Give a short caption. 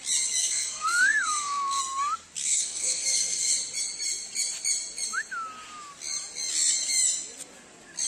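Forest birds chirping in quick repeated bursts.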